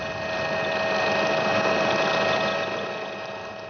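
Firefighting helicopter hovering low over water to fill its suspended bucket: a steady engine whine over the hiss of rotor wash on the water, fading away near the end.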